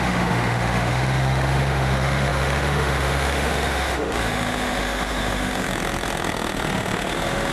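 Diesel farm tractor engine running steadily as the tractor pushes through deep mud. The engine note changes abruptly a little past halfway.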